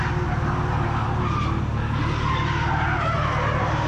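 Ford Falcon drift car sliding: the engine runs hard under throttle while the tyres squeal in long, wavering tones that rise and fall.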